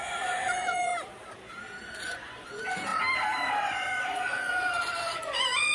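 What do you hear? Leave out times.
Roosters crowing in a poultry barn, several long crows overlapping.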